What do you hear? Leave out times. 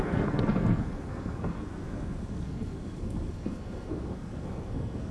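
Thunderclap in a storm.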